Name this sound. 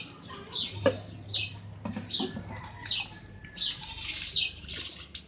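puppy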